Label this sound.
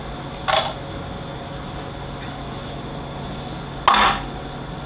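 hammer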